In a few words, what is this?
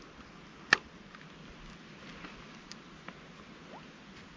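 click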